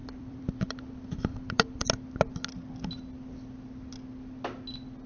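Sharp small clicks and taps: a quick cluster at the start and another about one and a half seconds in, with a few fainter ones later, over a steady low hum.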